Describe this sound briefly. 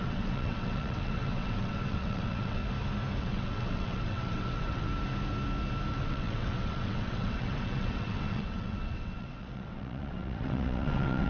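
Loud, steady engine-room machinery noise.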